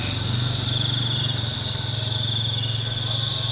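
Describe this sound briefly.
A night chorus of crickets and other insects, a steady high pulsing trill all the way through.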